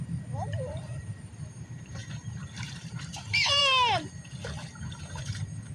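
Water sloshing faintly as a child wades through a muddy, flooded rice-field ditch. About three and a half seconds in comes one short, loud call that falls in pitch.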